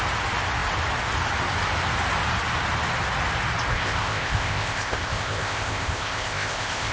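Steady rain falling on leaves and ground, an even hiss, with a low rumble underneath.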